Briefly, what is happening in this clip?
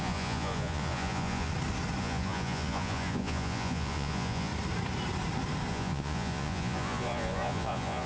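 Steady low rumble and air hiss inside a parked Boeing 737-700 cabin.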